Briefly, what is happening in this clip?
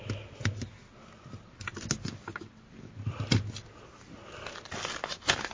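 Paper envelope of a greeting card being torn open and crinkled.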